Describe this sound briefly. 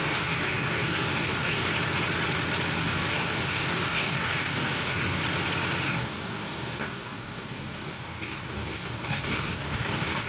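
Ilyushin Il-14's Shvetsov ASh-82T radial piston engine running during a ground run-up, the propeller turning.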